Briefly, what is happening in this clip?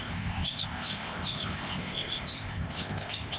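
Baby chicks peeping: many short, high chirps in quick runs over a steady low hum.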